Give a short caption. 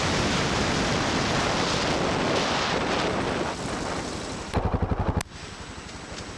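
Heavy wind noise buffeting the microphone of a camera on a moving ride: a loud, even roar.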